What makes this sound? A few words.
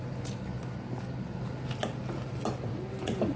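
fork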